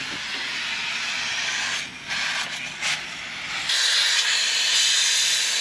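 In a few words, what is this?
welding torch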